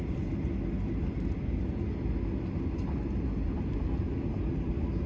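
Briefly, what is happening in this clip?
Steady cabin noise of a Boeing 737-800 rolling along the ground.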